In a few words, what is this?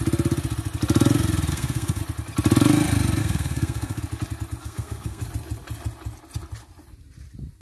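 motorcycle exhaust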